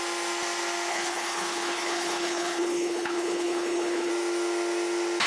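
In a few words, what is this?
wood panels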